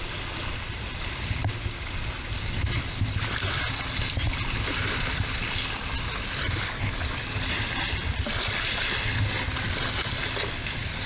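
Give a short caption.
Wind buffeting the microphone in uneven low thumps, over small waves lapping and splashing against shoreline rocks.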